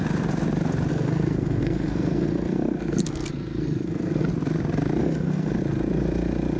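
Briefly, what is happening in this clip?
Dirt bike engine running steadily under throttle while riding.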